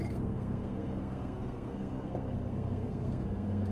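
Subway train running: a steady low rumble and hum heard from inside the carriage.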